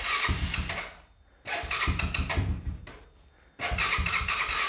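Honda 4-Trax 300's electric starter cranking its cold single-cylinder engine in three bursts of a second or so each, with short pauses between, without it catching. The engine has no working choke and has sat unused for about two months, so it needs more pumps of the primer before it will fire.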